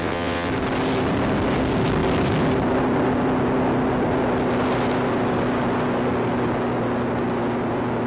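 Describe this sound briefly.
Motorcycle engine running at a steady cruising speed, with wind rushing over the microphone.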